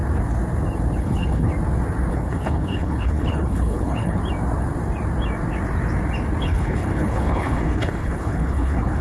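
Steady low wind rumble on the microphone, with faint short bird chirps scattered through it and a few light clicks.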